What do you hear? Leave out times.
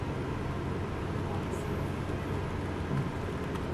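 Inside an MCI D4000 coach under way: the Detroit Diesel Series 60 diesel engine and road noise running steadily.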